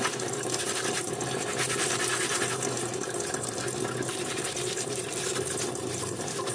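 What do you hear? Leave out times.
Soapy sponge scrubbing the metal parts of a caviar serving dish, a repeated scratchy rubbing over a steady hum.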